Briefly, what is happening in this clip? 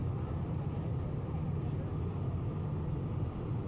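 Distant rocket rumble from the Atlas V carrying the GOES-R satellite as it climbs away.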